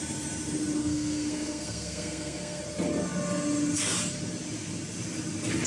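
CNC hydraulic press brake running, a steady machine hum with a brief hissing burst about four seconds in.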